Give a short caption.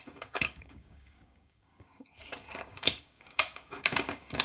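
Small metal door-lock parts being handled and fitted by hand.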